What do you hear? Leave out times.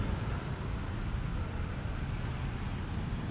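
Road traffic.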